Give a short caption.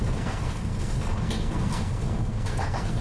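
Cabin of a Dietrich City 21 minibus on a Fiat Ducato base driven fast over rough, broken streets: a loud, steady low rumble of engine and road, with constant creaking and rattling of the plastic interior panels and seats. The creaks come from a worn, unreliable minibus shaken by the bad road surface.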